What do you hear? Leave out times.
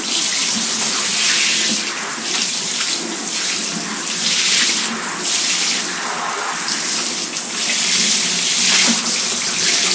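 Running water pouring into a bathtub and splashing into shallow water: a steady rush with uneven splashes.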